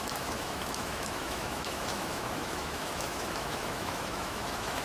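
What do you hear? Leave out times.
Steady recorded rain, an even hiss of rainfall with scattered sharp drop ticks.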